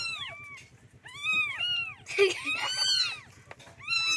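Several young kittens meowing: high-pitched calls that rise and fall, often overlapping, in about four bouts. They are calling for their mother cat to nurse. A short, louder noise cuts in about halfway through.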